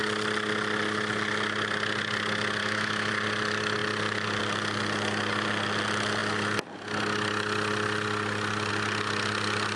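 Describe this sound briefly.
MD 500 light helicopter flying low overhead: the steady drone of its turbine and main rotor, with a constant low hum and higher tones that shift a little as it moves.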